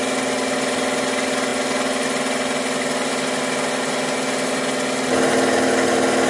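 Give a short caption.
A 1978 Powermatic-Burke Millrite milling machine's spindle runs steadily with a size 42 drill bit, drilling a lightening hole in a tattoo-machine armature bar.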